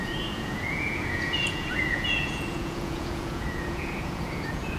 Beselich Niedertiefenbach, Ton - evening ambience
place revisited, warm summer evening
(Sony PCM D50, internal mics)
Germany